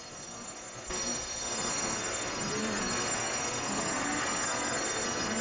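Steady hiss of old camcorder audio over faint outdoor ambience with distant voices. The hiss jumps up in level about half a second in.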